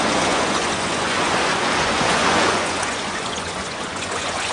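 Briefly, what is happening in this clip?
Ocean waves washing in and drawing back.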